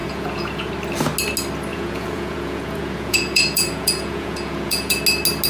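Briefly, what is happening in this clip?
Paintbrush being rinsed in a glass water jar, its ferrule clinking against the glass: scattered clinks.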